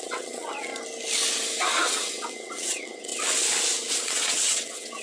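Wheat bran poured into a woven plastic feed sack of ground cassava, heard as a few short hissing rustles of grain and sack, the largest about two seconds in. Small falling chirps of chickens repeat behind it.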